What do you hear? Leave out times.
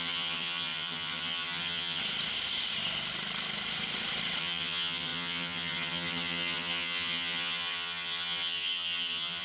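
Go-kart engine running steadily under throttle, heard from on board the kart, with a continuous drone and hiss.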